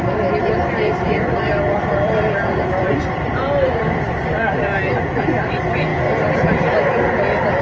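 People's voices talking over the steady running noise of a moving vehicle, heard from inside.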